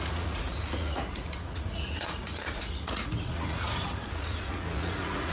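Food wrapping and utensil handling: a handful of sharp clicks and knocks through the middle, over a low steady hum.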